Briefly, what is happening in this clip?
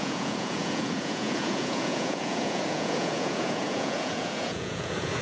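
Continuous roar of large shorebreak waves breaking and washing up the beach.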